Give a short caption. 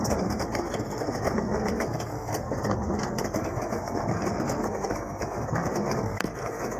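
Mitsubishi L300 van's engine running steadily, heard from inside the cab, mixed with heavy rain on the van's body and windows.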